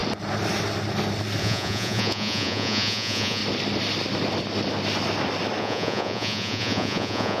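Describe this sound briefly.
Wind buffeting the microphone and water rushing and splashing past a boat's hull, over the steady low hum of a boat motor whose pitch shifts slightly a few times.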